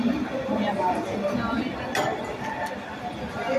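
Chatter of voices in a large room, with a china clink about two seconds in.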